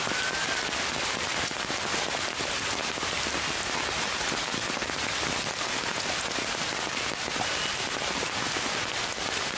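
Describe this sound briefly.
Steady rain falling on tree foliage, a dense even patter of drops.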